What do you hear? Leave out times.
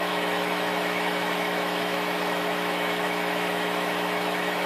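Steady mechanical hum with a few constant tones over an even hiss, unchanging throughout.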